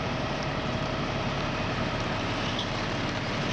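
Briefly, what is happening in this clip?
Fire engines running steadily at a fire scene, a dense engine-and-pump drone with a faint steady hum and a constant hiss.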